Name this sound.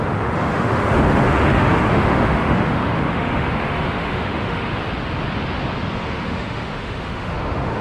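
ocean waves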